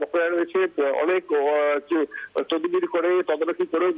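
Speech only: a man talking continuously.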